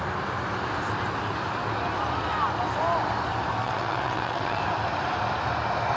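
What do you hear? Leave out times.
Distant voices of players and spectators calling out now and then over a steady background hum.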